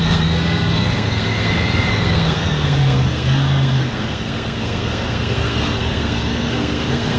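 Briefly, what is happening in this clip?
Mercedes-Benz OF-1519 BlueTec 5 bus's front-mounted diesel engine heard from inside the cabin, pulling and easing off with its pitch stepping up and down as the driver works the throttle and gears, with a high whine that rises and falls along with it.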